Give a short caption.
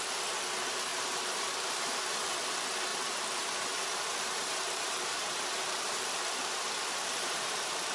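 Rice combine harvester running under load as it cuts and threshes.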